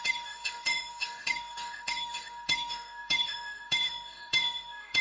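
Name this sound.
crossing bell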